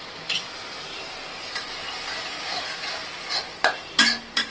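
Onion-tomato masala sizzling steadily in a metal kadai, with a spatula stirring and scraping against the pan: a couple of light knocks early, then a quick run of sharp scrapes and clanks in the last second and a half.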